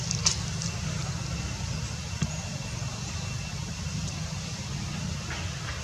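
Steady low background rumble, with a faint thin high squeak or two about half a second in.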